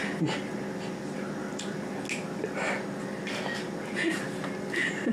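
A baby eating chocolate cake with her fingers: a few soft, scattered wet smacks and clicks of mouth and sticky hands.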